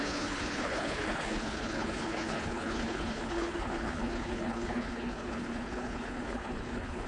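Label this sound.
metro train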